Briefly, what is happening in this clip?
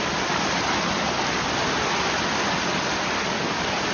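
Muddy floodwater rushing steadily.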